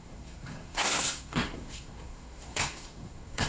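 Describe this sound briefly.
Empty trading-card box packaging handled and dropped into a plastic bin.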